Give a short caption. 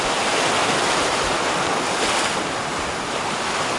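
Sea waves washing onto a beach: a steady rush of surf that swells up a few times as waves break.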